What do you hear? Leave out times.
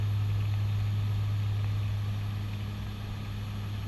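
Twin turboprop engines and propellers of a CASA NC-212-200 Aviocar heard from inside the cockpit: a steady drone with a strong low hum that slowly swells and fades a few times. A few faint clicks sound over it.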